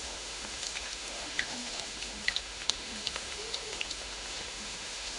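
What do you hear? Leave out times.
Battered chicken pieces deep-frying in hot oil, a steady sizzle full of fine crackles and pops.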